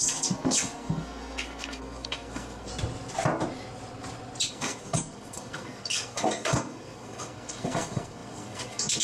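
Breadfruit dough being kneaded by hand in a stainless steel bowl: irregular knocks and clanks as the metal bowl is pushed about in the steel sink, a few to a second or more apart.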